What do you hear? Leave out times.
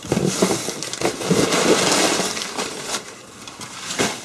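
Newspaper packing crumpled and rustled as it is pulled out of a cardboard box.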